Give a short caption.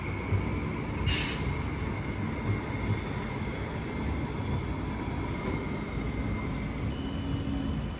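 Newcastle light rail tram, a CAF Urbos 100, running past on street track: a low rumble.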